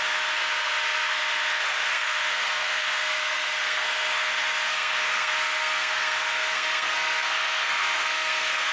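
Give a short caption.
HobbyZone Super Cub RC plane's electric motor and propeller running at steady throttle, heard from a camera on the plane: a constant whine made of a few steady pitches over a loud rush of air.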